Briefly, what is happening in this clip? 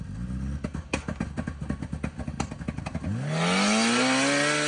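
Turbocharged Polaris RZR Pro R engine running steadily.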